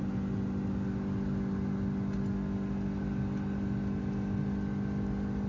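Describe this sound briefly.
Fiat Uno Fire 1.0 8v naturally aspirated four-cylinder engine, heard from inside the cabin, held at about 6,000 rpm at highway speed with a steady high drone.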